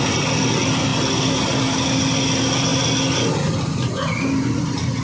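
Ashok Leyland 14-tyre diesel truck running at road speed, heard from inside the cab: a steady engine drone with road and wind noise. A high steady whine stops about three and a half seconds in.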